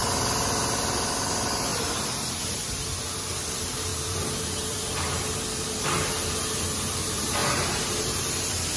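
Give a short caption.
Ecopolymer KDM-360 dewatering screw press running: a steady machine hum over a hiss of water draining from the wet plastic film.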